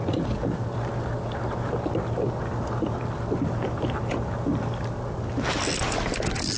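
Fishing gear being handled aboard a kayak: faint scattered knocks and taps over a low steady hum. About five and a half seconds in, a louder run of clicking and rattling begins.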